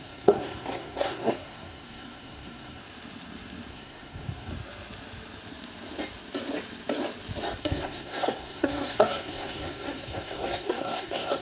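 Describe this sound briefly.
A spatula scraping and stirring egg and tomato in a metal wok, the food frying with a steady sizzle.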